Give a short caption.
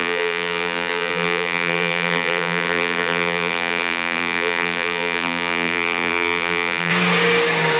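2005 Bissell PowerTrak Revolution upright vacuum cleaner running steadily over carpet after a repair. Its motor holds one steady whine throughout.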